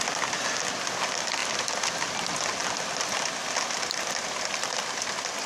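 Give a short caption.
Heavy rain falling and pattering on surfaces: a steady hiss full of tiny drop ticks.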